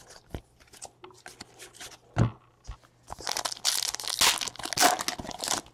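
Light clicks of trading cards being handled and a short knock nearly two and a half seconds in. Then, for a couple of seconds, a foil baseball card pack is torn open with several loud rips and crinkles.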